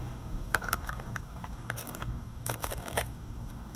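Light clicks and taps of a camping mess kit's cups, pots and utensils being handled and set against each other, a scattered dozen or so in small clusters.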